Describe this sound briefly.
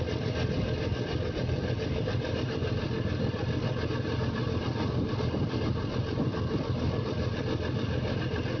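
A boat's engine running steadily, heard from on board: a constant loud drone that does not change.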